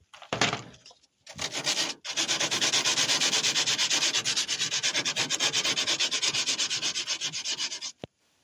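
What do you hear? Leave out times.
The edge of a freshly cut pane of tinted window glass being rubbed smooth by hand with an abrasive.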